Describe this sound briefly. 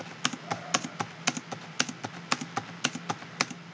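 Typing on a computer keyboard.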